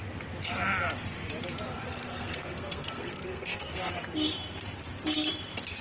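A few sharp metal clinks from hand tools on an AC compressor's clutch plate as its centre nut is turned with a T-handle socket wrench, over people talking in the background and a steady low hum.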